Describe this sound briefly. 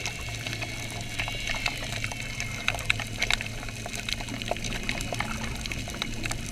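Underwater ambience heard through a submerged action camera's housing: muffled water movement with a steady low hum and many scattered small clicks and crackles.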